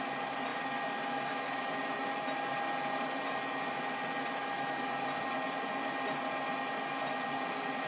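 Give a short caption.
Metal lathe, likely a Colchester Bantam, running under power feed while a tool turns down a steel bar: a steady gear whine with a constant cutting sound.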